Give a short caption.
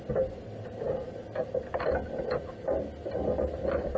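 Underwater sound through a camera sitting in a crab pot on the seabed.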